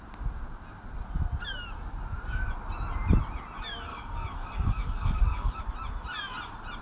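Wind buffeting the microphone in low gusts, with birds calling in many short, falling chirps from about one and a half seconds in.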